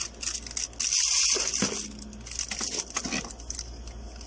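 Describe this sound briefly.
Condenser microphone kit being unpacked by hand: plastic wrapping crinkling and rustling.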